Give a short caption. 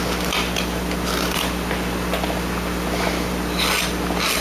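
Whittling knife slicing shavings from a block of basswood: a dozen or more short, crisp cuts at an irregular pace, some in quick pairs.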